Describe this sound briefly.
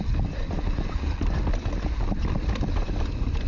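Mountain bike descending a rough, rocky trail, heard through an action camera's microphone: wind buffeting the mic with a steady low rumble, while the bike rattles and knocks over rocks and roots in quick irregular clatters.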